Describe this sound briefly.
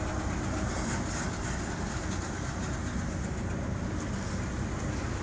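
Tractor-driven paddy thresher running steadily under load: the tractor engine and the spinning threshing drum, as paddy bundles are fed in and grain is threshed out.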